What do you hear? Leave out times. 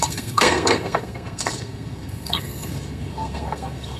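Water sloshing and dripping in a pot of washed rice as the water level is adjusted.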